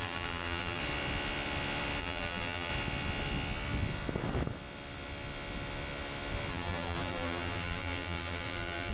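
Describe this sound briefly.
1969 Solex 3800 moped's 49.9 cc two-stroke engine buzzing steadily at cruising speed.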